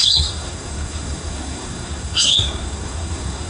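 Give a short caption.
A bird calling.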